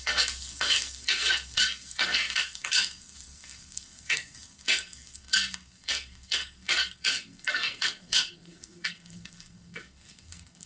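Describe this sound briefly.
A metal spatula scraping and knocking against a wok while pounded dried prawns and dried chillies stir-fry and sizzle.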